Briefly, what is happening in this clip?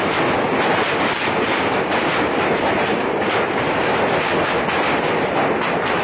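Heavy hailstorm: a loud, dense clatter of countless hailstones striking roofs and the ground.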